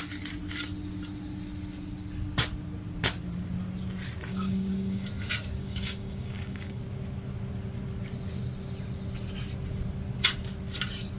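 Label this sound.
shovel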